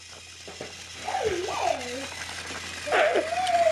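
A child's voice making wordless, sliding vocal sounds twice, once starting about a second in and again near the end, with a few faint clicks in the first second.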